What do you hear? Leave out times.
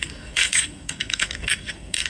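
Small plastic dolls and their hard plastic snap-on dresses being handled on a tabletop: clusters of quick plastic clicks, taps and clatters as dresses are fitted on and pieces are picked up and set down, with short pauses between.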